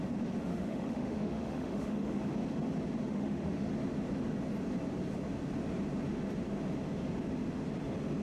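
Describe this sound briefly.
Moscow Metro 81-760 'Oka' train running at speed between stations, heard from inside the car: a steady, even running noise of wheels on rail.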